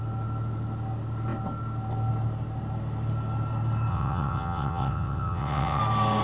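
Fire engine siren approaching, faint at first and growing louder toward the end, its pitch sliding down over the last couple of seconds, over the low steady hum of an idling engine.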